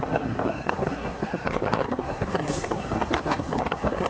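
Several BNSF diesel locomotives rolling slowly past at the head of a freight train: a steady engine rumble with frequent clicks and clanks of wheels over the rails. Wind buffets the microphone, and there is a brief hiss a little past the middle.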